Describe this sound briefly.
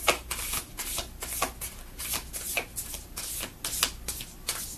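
A deck of oracle cards being shuffled by hand, overhand.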